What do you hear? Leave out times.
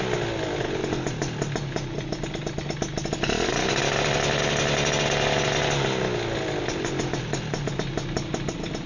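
Suzuki Satria 120 'hiu' two-stroke single-cylinder engine with an underslung CMS ABRT20 exhaust, revved on the stand: it idles, holds a steady raised speed.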